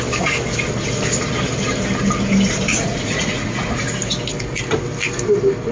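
Soft, wet clicks and smacks from a Lhasa Apso mother and her newborn puppies as the litter nurses against her belly. The clicks are irregular and come more often and sharper in the last two seconds.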